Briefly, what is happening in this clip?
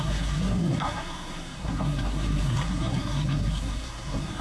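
Sounds of a small fishing boat at sea: a steady low hum with water and wind around the hull, and irregular knocks and clicks throughout as a fish is reeled in and landed.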